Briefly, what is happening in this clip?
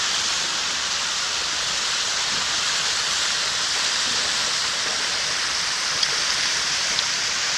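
Steady hiss and rush of a waterfall, with no voices.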